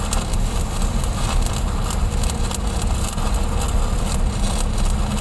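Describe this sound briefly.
Stick-welding arc running steadily on a large steel pipe joint, a continuous crackling hiss.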